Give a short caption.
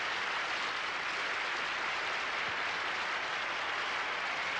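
An audience applauding, a loud, steady, unbroken wash of clapping.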